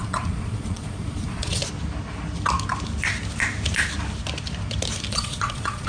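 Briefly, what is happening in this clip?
Scattered soft clicks and rustling as puppies play on a blanket.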